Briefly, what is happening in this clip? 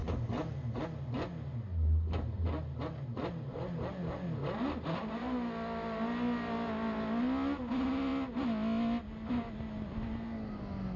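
Race car engine heard from inside an open cockpit.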